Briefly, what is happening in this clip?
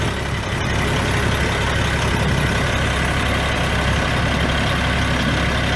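Cummins 10-litre inline-six turbo diesel in a 1994 Ford LN9000 dump truck, running at a steady idle.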